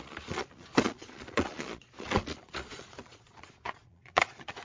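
Small cardboard boxes being pulled from a cardboard display shelf and handled: a run of knocks, scrapes and rustles of paperboard, the loudest about half a second in.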